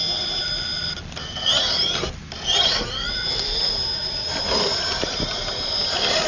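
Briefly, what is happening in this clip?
RC rock crawler's 2000kv brushless motor and gear transmission whining as it crawls over boulders, the whine rising and falling with the throttle.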